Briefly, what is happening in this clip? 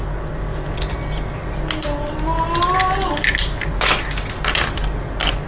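Plastic toy doctor-kit pieces clacking as they are picked up and set down on a table: a string of sharp clicks.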